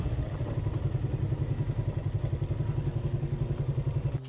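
Motorcycle engine running at low speed on a dirt trail, with an even pulsing beat. It cuts off suddenly near the end, giving way to low steady tones.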